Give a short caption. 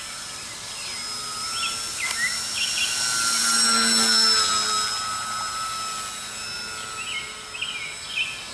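Whine of a small RC plane's 1300 kV brushless motor and propeller in flight.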